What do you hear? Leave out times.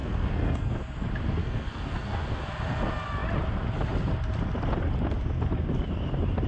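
Wind rushing over a bicycle-mounted action camera's microphone while racing at speed, a steady low rumble.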